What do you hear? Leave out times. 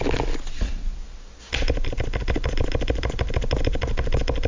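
Gopolar GG86 mechanical keyboard with lubed silent Alpaca linear switches on a polycarbonate plate and OSA keycaps, typed on fast in a dense, continuous run of keystrokes.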